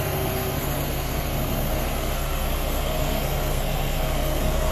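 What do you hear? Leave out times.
L&T 1190D single-drum vibratory roller's diesel engine running steadily.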